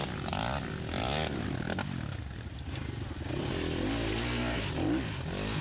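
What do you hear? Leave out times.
Several enduro dirt bike engines close by, revving up and down over and over as they work through mud and a climb, one engine overlapping another.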